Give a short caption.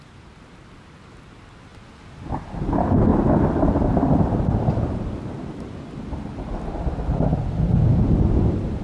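Thunder over a low steady hiss.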